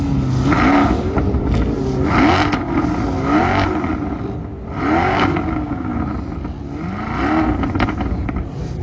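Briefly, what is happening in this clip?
Many Corvette engines revving at once, with overlapping throttle blips rising and falling in pitch. The din swells louder several times.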